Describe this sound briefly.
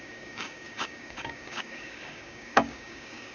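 Sandpaper rubbing against a small wooden axle pin by hand to chamfer its edge.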